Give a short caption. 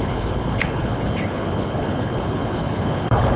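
Steady high-pitched insect chorus.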